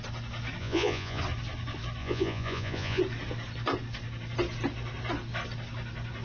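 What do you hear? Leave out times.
Small dog panting while it plays with a raccoon, with a few brief squeaks and scuffles scattered through.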